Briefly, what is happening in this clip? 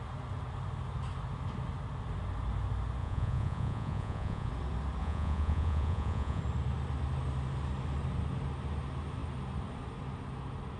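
Diesel train pulling away from the station, its engine running with a steady low rumble.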